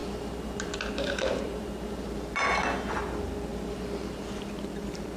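Light clicks of a silicone spatula scraping a small glass bowl, then one sharper ringing clink of glass against glass near the middle, over a faint steady hum.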